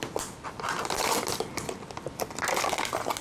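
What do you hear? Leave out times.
Foil wrapper of an instax Square film pack crinkling and tearing as it is peeled open and the film cartridge is pulled out.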